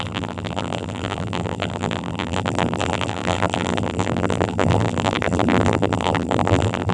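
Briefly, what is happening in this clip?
Doosan DX340LCV excavator's diesel engine running under load as its bucket digs into broken rock and loads it into a dump truck. Rocks scrape and clatter loudly in three spells.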